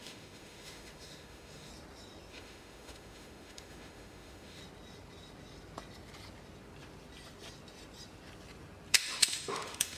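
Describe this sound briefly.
Steel locking pliers clinking and clicking against a stud as an old intake-manifold stud is turned out of the cylinder head. The clicks are sharp and scattered.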